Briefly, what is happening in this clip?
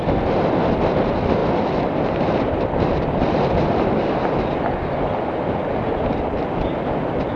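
Steady wind noise buffeting a bike-mounted camera's microphone, mixed with the rumble of mountain bike tyres rolling over a gravel fire road.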